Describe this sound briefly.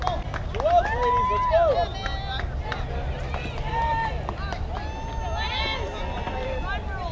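Young players' high-pitched voices calling and cheering across a softball field.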